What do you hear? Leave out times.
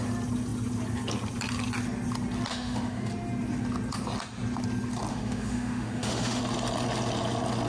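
Espresso-bar work sounds over a constant low machine hum: ice clicking and clattering in plastic cups and a scoop.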